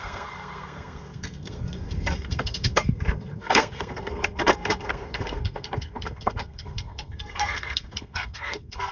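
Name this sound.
chop saw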